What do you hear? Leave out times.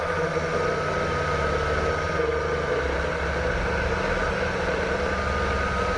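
Blade 350 QX quadcopter's brushless motors and propellers whining steadily as heard from the GoPro mounted on it, the pitch wavering up and down with the throttle, over a low rumble.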